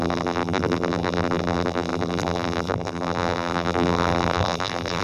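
Sea swell washing and breaking against a rocky shoreline around the kayaks, a steady rush of surf with wind noise on the microphone and a few short splashes.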